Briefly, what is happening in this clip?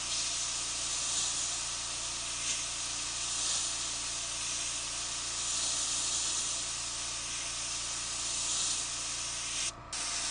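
Airbrush spraying paint, a steady hiss of compressed air over a steady low hum.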